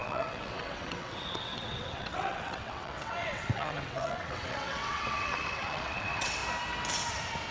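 Murmur of background voices in a large sports hall, with a few short high squeaks and a single sharp knock about three and a half seconds in.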